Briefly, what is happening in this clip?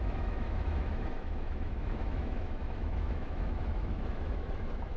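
BMW M240i's turbocharged inline-six running hard at speed on track.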